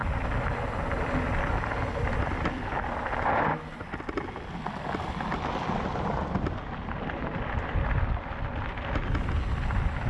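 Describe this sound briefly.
Wind buffeting a bike-mounted or body-worn camera's microphone while a mountain bike is ridden at speed, a steady low rumbling roar with trail noise underneath.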